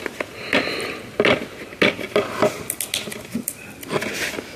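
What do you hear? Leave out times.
Fingernails picking and scratching at a security sticker on a plastic DVD case: a scattered series of about a dozen small, irregular clicks and scrapes.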